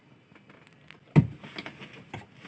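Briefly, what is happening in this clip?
Hand work on a washing machine's gearbox and belt tensioner assembly.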